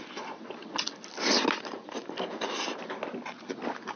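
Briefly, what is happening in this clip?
A person chewing and crunching a mouthful of sukha roti, rice and pork close to a clip-on microphone.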